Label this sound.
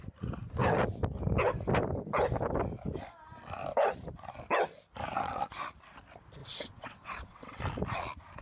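dog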